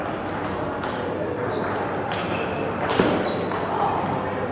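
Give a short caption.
Table tennis ball clicking off bats and the table in rallies, one short sharp tick after another, over steady background voices in a sports hall.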